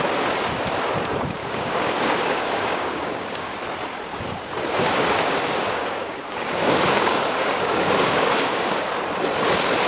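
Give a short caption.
Sea waves washing in.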